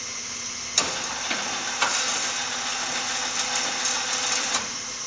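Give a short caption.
LeBlond 16" x 80" toolmaker's lathe with its 5 hp drive motor running, and a few clicks as the control levers are worked.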